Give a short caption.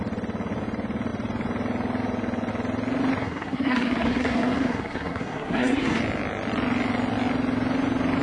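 Single-cylinder four-stroke dual-sport motorcycle engine running under load on a dirt trail, its note rising and falling with the throttle and dropping back briefly several times as the rider eases off, over steady wind noise.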